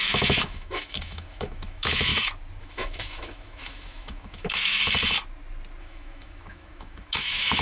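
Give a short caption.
A screwdriver backing small screws out of a smartphone's midframe.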